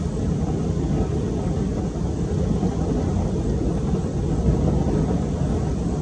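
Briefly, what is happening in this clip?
Steady low rumbling background noise, with no clear call from the screamer.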